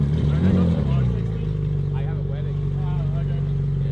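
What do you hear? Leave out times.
High-performance car engines being revved with repeated throttle blips and held revs.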